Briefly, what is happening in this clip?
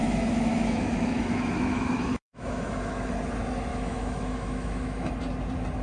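Steady heavy-engine running sound of the RC construction machines.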